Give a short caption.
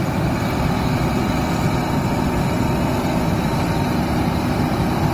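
New Holland 8070 combine harvester running steadily under load while harvesting: a loud, unchanging drone of the diesel engine and threshing machinery.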